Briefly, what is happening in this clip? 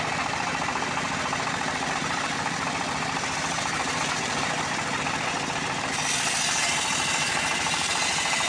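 Engine-driven homemade bandsaw mill running steadily.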